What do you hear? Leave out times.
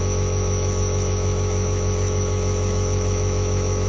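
Nebulizer compressor running with a steady hum and buzz under a hiss of air, misting asthma medication through a face mask for wheezing.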